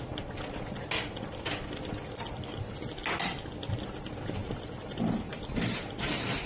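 Chicken and vegetables simmering in sauce in a frying pan: faint bubbling with scattered soft pops and clicks, the sharpest about three seconds in.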